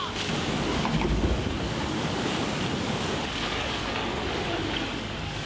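Water rushing and splashing on a MACK Rides log flume, a steady wash of water noise from the flume's splash and flowing channel.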